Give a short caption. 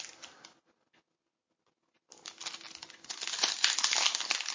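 Foil wrapper of a Panini FIFA Score trading-card pack crinkling as it is handled and opened by hand.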